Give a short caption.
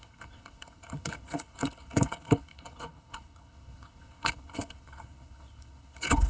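House sparrows pecking corn kernels from a metal pan.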